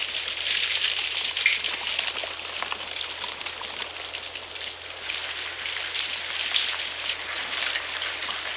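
Water dripping and pattering in many drops from a seeping rock overhang, a dense steady spatter like rain.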